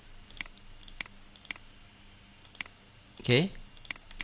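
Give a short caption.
Computer mouse clicking: about ten separate, unevenly spaced sharp clicks while items are picked in a software dialog.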